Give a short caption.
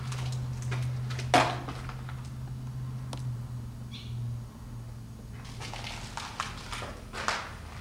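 Irregular footsteps crunching and knocking on a gritty, debris-covered floor in an empty building. They come in two spells.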